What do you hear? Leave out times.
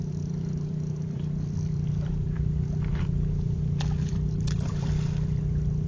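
A boat engine running steadily with a low hum.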